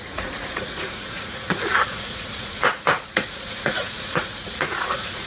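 Ground turkey sizzling in a frying pan. From about one and a half seconds in, a utensil stirring it clacks sharply against the pan every half second or so.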